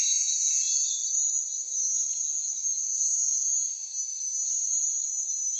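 Steady chorus of insects such as crickets or cicadas: a continuous, high-pitched drone.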